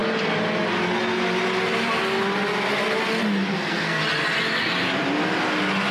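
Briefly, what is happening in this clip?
Engines of a pack of banger racing cars running hard together, a dense, steady drone of many overlapping engine notes rising and falling in pitch as the cars accelerate and lift.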